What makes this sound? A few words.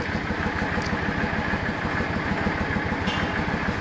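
motorcycle engine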